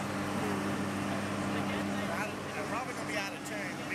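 A steady low machine hum, one or two constant tones, with people talking from about halfway through.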